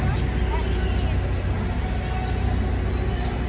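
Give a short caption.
City street noise: a steady low rumble of traffic with voices of passers-by.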